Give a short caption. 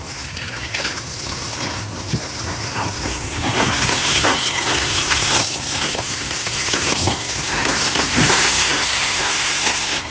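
Spray from a garden hose hissing onto grass as a German Shepherd snaps at the jet.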